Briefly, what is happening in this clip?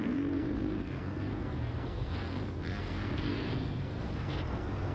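Motocross bike engine at race pace, its pitch rising and falling again and again as it revs up and drops back through the gears, with sharp knocks and rattles over the noise.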